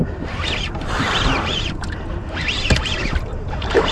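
Fishing reel ratcheting and clicking as a hooked musky is fought at the side of the boat, with one sharp knock about three seconds in.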